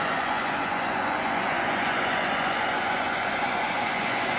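Handheld gas torch burning with a steady hiss.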